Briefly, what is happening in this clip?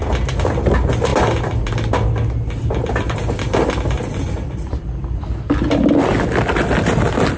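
Paper charcoal bag and paper crinkling and rustling while charcoal is loaded into a chimney starter, with scattered clicks and clatters, in two busy stretches with a quieter spell between.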